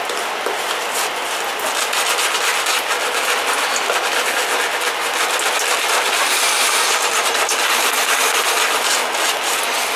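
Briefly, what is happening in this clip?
Boar-bristle shaving brush working Arko soap lather on a stubbled face.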